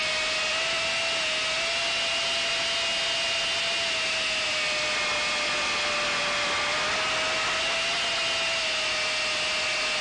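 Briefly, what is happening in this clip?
Small FPV quadcopter's electric motors and propellers whining steadily, the pitch wavering with throttle.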